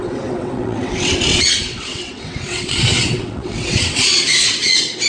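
Repeated short scraping and rubbing strokes from cleaning out bird cages and gathering up the mess. A steady machine hum fades out about one and a half seconds in.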